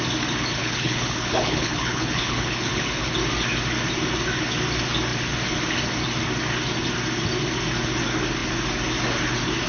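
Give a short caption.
Steady rush of water circulating in a large aquarium, the filtration stirring the surface, over a low steady hum.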